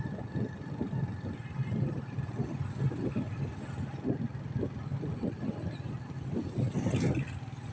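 A vehicle engine runs steadily while moving along a road, with wind buffeting the microphone. About six and a half seconds in comes a louder rush as oncoming motorcycles pass close by.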